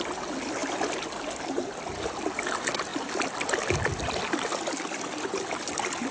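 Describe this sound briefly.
Shallow river water rushing and splashing over rocks.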